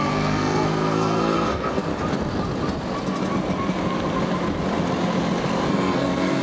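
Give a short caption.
Vintage two-stroke scooter engines running at riding speed in a group, the nearest engine's note rising and falling again and again as it is throttled and shifted through the gears.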